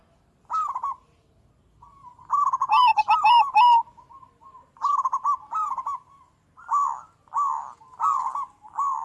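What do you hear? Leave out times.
Zebra dove (perkutut) cooing.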